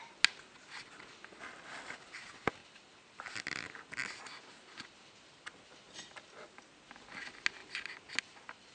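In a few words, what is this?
terrarium substrate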